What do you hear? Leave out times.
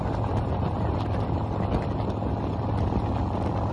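Cruiser motorcycle engine under way: the engine note climbs as the bike accelerates, broken by brief dips at the gear changes.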